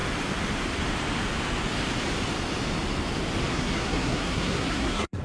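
Brúarfoss waterfall's water rushing, a steady even wash of noise, broken off for an instant near the end.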